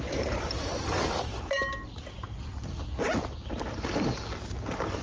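Camping gear being handled: rustling of the pack and its pouches, and a single metal clink about one and a half seconds in that rings briefly, typical of titanium cookware knocking together.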